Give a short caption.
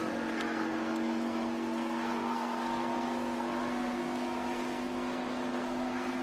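Single 200 hp outboard motors on center-console boats running at speed through rough inlet water, with the hiss of spray and wind.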